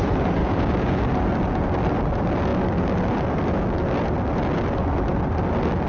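Yamaha R15 V3's 155 cc single-cylinder engine pulling hard under full acceleration at around 110–120 km/h, changing from fourth into fifth gear. Heavy wind rush on the microphone covers much of the engine note.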